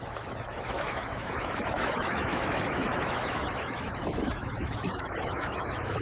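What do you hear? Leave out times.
First-generation Toyota Tundra driving off-road: a steady engine hum under a wash of tyre and trail noise, with a few short knocks from bumps.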